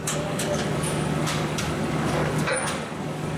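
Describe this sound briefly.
Overhead electric chain hoist motor running in short on-off jogs: a steady low hum that starts and stops several times, with chain clinks and metal knocks, as it lifts a steel flatbed off a truck frame.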